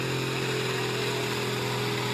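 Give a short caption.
Farm stock pulling tractor's diesel engine running steadily at one speed while hooked to the pulling sled, waiting at the line for the green flag.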